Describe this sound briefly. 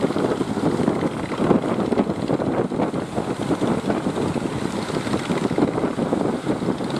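Strong wind buffeting the microphone over the wash of surf.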